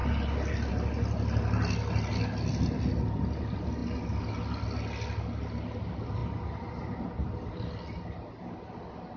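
Low, steady rumble of a column of heavy military trucks, among them a missile launcher carrier, driving away. It fades gradually as the vehicles recede.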